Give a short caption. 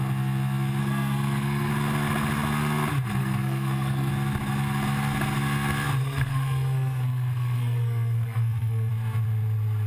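Suzuki SV650's V-twin engine running hard, heard from the bike itself with wind noise.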